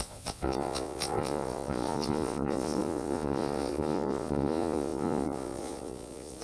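Camp gear being handled and packed: irregular sharp cracks and knocks over a crackling rustle, dying away over the last couple of seconds.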